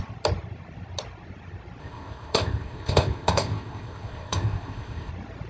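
Computer keyboard and mouse clicking: about a dozen sharp clicks in uneven clusters, stopping about four seconds in.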